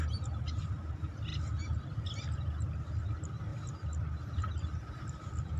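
Wind buffeting a phone microphone in an open field, a steady low rumble that rises and falls. Scattered short, high bird chirps sound faintly over it.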